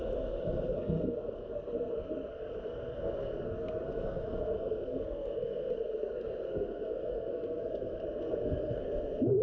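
Dense, steady underwater noise of water moving past the microphone, with a short rising call near the end.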